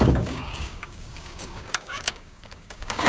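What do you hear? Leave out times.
Irregular thuds, knocks and scrapes of discarded household appliances (oil-filled heaters, a TV and other plastic and metal units) being shoved and stacked on a ute's tray, with several heavy bangs.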